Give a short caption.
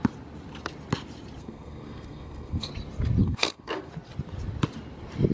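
Basketball being dribbled on a hard court.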